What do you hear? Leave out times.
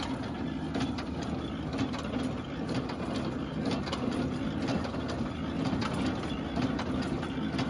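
International 37 small square baler running in the field, its working parts clattering with frequent sharp knocks over the steady drone of the Farmall 400 tractor engine that drives it.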